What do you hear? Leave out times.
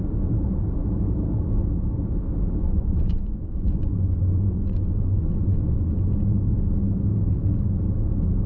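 Steady low rumble of tyre and road noise from a Nissan X-Trail Hybrid cruising at expressway speed, heard from inside the car, with a few faint clicks.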